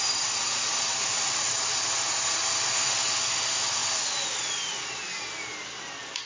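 Vacuum cleaner motor of a homemade record-cleaning machine running with a steady rushing whine of suction. About four and a half seconds in it is switched off, and the whine falls as the motor spins down. A sharp click comes near the end.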